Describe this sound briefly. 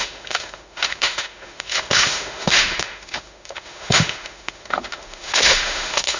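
Firewood being broken and cut with a large knife: a long, irregular run of sharp wooden cracks and knocks.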